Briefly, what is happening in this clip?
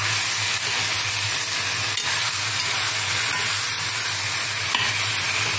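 Chicken and potato chunks frying with a steady sizzle in a pan of spice paste while a metal spoon stirs them, scraping now and then, over a steady low hum.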